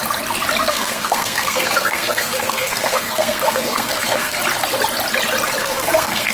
Into a cement underground mine, a small river is flowing. It's going in an hole, what we call in spelunking french word "a loss".